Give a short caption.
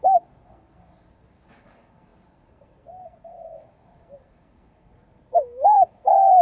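Spotted dove cooing.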